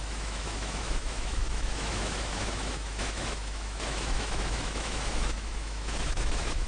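Loud crackling hiss that swells and fades in uneven patches, over a steady low hum.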